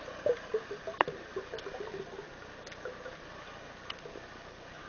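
Underwater sound picked up by a submerged camera: a steady hiss with short blips and a few scattered sharp clicks, the loudest about a second in.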